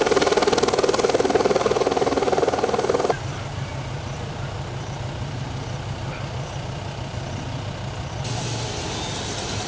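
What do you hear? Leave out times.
Field recordings spliced together, changing abruptly at each cut.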